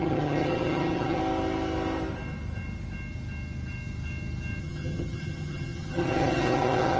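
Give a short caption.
Air horn of a Union Pacific diesel locomotive leading a freight train, sounding the grade-crossing signal: two long blasts, a short one.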